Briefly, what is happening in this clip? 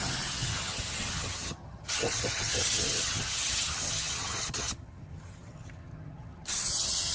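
Compressed-air gravity-feed spray gun spraying primer.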